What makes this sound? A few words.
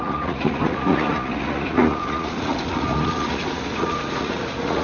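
backup alarm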